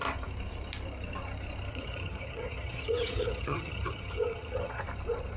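Small metallic clicks and taps of a precision screwdriver on the bottom-case screws of a MacBook Air's aluminium panel as they are tightened, with sharper clicks near the start and about halfway through, over a low steady hum.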